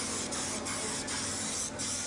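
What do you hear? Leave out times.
Air-fed underbody coating gun spraying underseal into a car's wheel arch: a loud, steady hiss of compressed air and coating, broken by many very short pauses.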